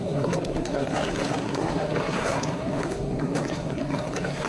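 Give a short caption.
River water sloshing and lapping against a rocky shore, with small scattered clicks and a steady low hum underneath.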